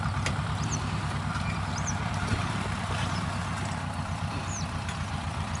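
Engine of a small vehicle running steadily with a low, even beat as it tows a load of cut birch poles through grass. A few faint short high chirps sound over it.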